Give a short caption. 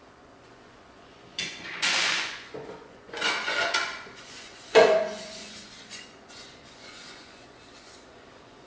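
Metal computer case being taken apart by hand: small clicks and scrapes as a hex screw is backed out with an Allen key and the outer shell is slid off.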